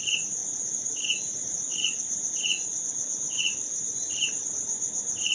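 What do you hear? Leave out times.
Insects chirping: a steady high trill.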